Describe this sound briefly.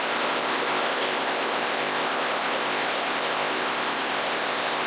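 White water of a waterfall cascade rushing down smooth rock slabs: a steady, loud rushing hiss.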